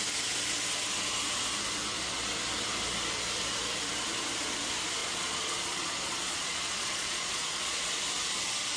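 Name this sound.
carpet cleaning machine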